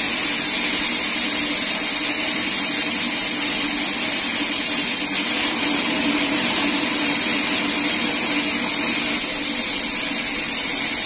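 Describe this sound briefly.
Band sawmill blade cutting lengthwise through a teak log: a steady, loud hiss of the blade in the wood over the machine's running hum.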